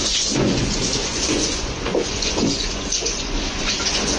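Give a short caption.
Water from a garden hose spraying and splashing onto a wet rug on a tiled floor.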